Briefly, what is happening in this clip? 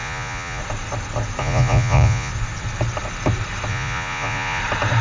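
Cars passing through an intersection.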